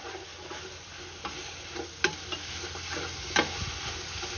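Sliced onions sizzling in oil in a large cooking pot as a wooden spatula stirs them. A few sharp knocks and scrapes of the spatula against the pot stand out, the loudest a little over two seconds in and about three and a half seconds in.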